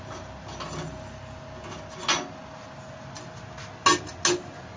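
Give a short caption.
Light metallic knocks and clanks as an aluminium Ducati fuel tank is handled and set down on a steel workbench.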